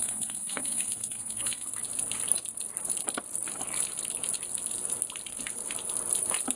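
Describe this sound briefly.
1973 Johnson 50 hp outboard idling on a garden-hose water supply, with steady splashing and gurgling water and irregular small clicks and spatters.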